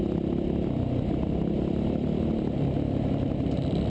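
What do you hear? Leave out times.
Dirt bike engine running hard under load, heard from a helmet-mounted camera, its pitch rising and falling as the rider accelerates and shifts gears.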